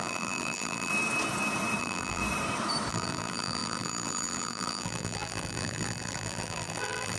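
Storm wind and rain with road traffic, heard from inside a car as a loud, steady rushing noise. A thin high whine runs for about two seconds near the start, and a short pitched tone sounds near the end.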